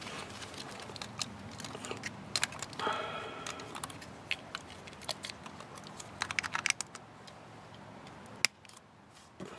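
Hard plastic toy robot parts being handled and fitted together: scattered irregular clicks and light rattles.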